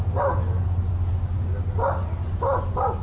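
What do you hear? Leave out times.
A dog barking over and over in runs of short barks, with brief pauses between runs, over a steady low hum.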